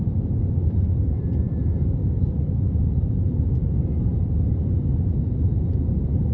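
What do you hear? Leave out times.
Steady cabin noise of an Airbus A320neo on approach with flaps extended: the engines and airflow make a continuous low rumble with a faint steady hum, heard from a seat over the wing.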